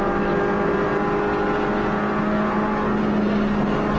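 Rally car engine heard from inside the cabin, running hard at high, steady revs in one gear, its pitch creeping slightly higher as it pulls.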